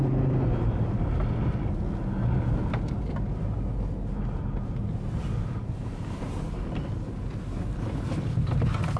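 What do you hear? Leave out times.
2008 Hummer H3's 3.7-liter inline-five engine accelerating, heard inside the cabin over steady road and tyre noise.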